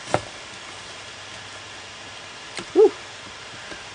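A sharp tap about a third of a second in, then about three seconds in a short, high call that rises and falls in pitch, the loudest sound.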